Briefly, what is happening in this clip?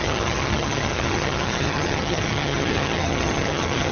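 Steady roar of glassworking gas burners, the hand torch and the furnace flame.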